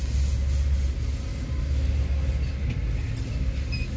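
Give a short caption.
Inside a Hyundai Grand i10's cabin.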